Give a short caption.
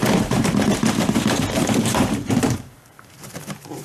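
A cardboard shipping case being opened by hand: packing tape torn, flaps pulled back, and the cardboard boxes inside slid out and set down in stacks. Short tearing sounds, knocks and thumps.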